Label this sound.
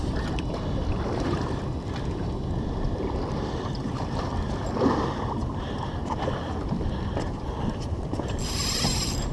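fishing reel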